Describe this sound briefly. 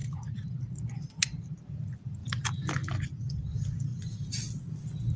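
A beagle chewing raw chicken breast bone: sharp crunches and cracks at irregular intervals, over a steady low hum.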